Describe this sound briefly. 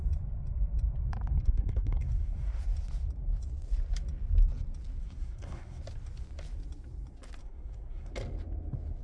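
Car driving, heard from inside the cabin.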